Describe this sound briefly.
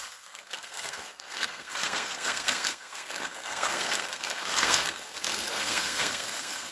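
A snow-covered tarp being pulled and dragged off.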